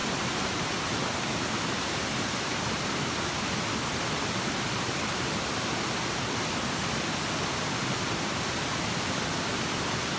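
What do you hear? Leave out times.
Small waterfall and stream, water rushing steadily over the rocks.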